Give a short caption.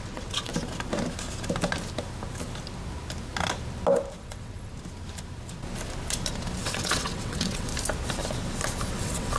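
Hard plastic clicks and knocks from a Play-Doh toy's plastic mold and figure being handled while modeling dough is pressed in and peeled off by hand. Light tapping throughout.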